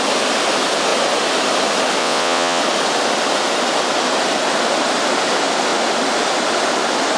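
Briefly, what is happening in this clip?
Eagle Creek rushing through a narrow canyon and over a small waterfall.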